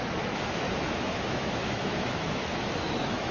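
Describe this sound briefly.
Ocean surf breaking onto a beach: a steady, even rush of white water with no separate wave crashes standing out.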